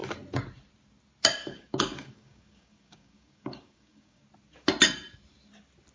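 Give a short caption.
Wire whisk beating thick pancake batter in a stainless steel bowl, the wires clicking rapidly against the metal.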